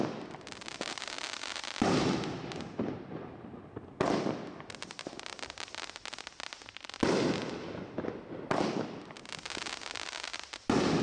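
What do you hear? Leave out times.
Asian Sensation consumer firework cake firing shot after shot.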